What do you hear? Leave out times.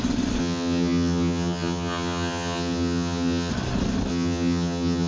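Enduro dirt bike engine being ridden, its note rising and falling again and again with the throttle.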